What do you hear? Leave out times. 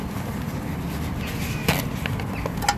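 Small metal tin set down on the steel grate of a folding camp stove.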